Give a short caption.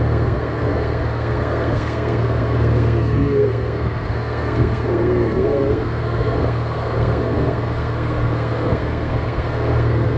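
GM 4-71 two-stroke supercharged diesel engine (a Detroit Diesel "Screaming Jimmy") running steadily at idle with no load while it warms up.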